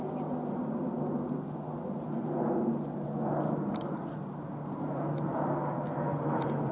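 Jet aircraft on final approach, its engines a steady low drone with a deep hum that swells slightly partway through.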